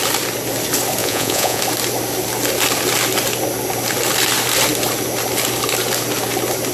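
Newspaper flyers being torn, crumpled and unfolded by hand, a continuous crinkling and rustling with sharp crackles throughout and a louder crackle about four seconds in, over a steady low hum.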